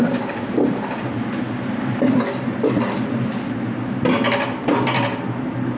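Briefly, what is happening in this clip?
Wiegand Alpine Coaster sled being hauled up the cable lift hill: a steady rumble of its wheels running on the steel tube rails.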